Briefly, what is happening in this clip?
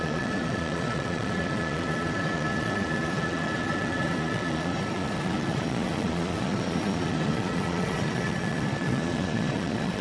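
Helicopter cabin noise in flight: a steady rumble from the rotor and engine with a constant high whine from the turbine and gearbox.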